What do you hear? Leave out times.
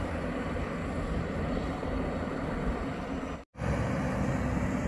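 Toyota Fortuner SUV's engine running under load as it drives through and climbs soft sand.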